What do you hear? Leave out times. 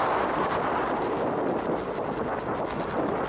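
Wind rushing over a cyclist's camera microphone, mixed with road traffic noise.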